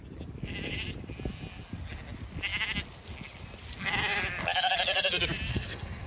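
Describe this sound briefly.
Zwartbles lambs bleating as they run in to be fed: several wavering calls.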